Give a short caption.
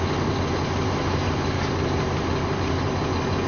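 Caterpillar C13 ACERT diesel engine of a NABI 40-SFW transit bus running at one steady pitch, heard from inside the bus.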